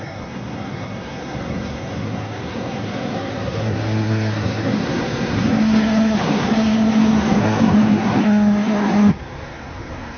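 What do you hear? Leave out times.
Twin outboard motors on a small catamaran motorboat running at speed, with the rush of spray and wash from the hulls.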